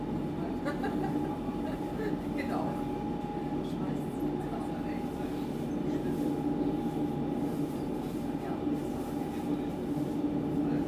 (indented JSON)
{
  "title": "berlin, inside suburban train",
  "date": "2009-04-29 20:20:00",
  "description": "recorded nov 14th, 2008.",
  "latitude": "52.44",
  "longitude": "13.23",
  "altitude": "44",
  "timezone": "GMT+1"
}